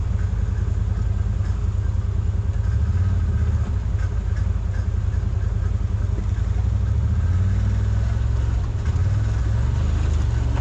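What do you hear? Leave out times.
CFMOTO ZForce 950 side-by-side's V-twin engine running at low, varying throttle on a rough trail, heard from on board as a steady low drone.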